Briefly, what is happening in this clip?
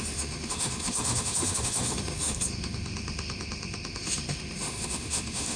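Scouring sponge scrubbing around a gas range's burner control valves and sheet-metal frame, with scattered small clicks and rubs.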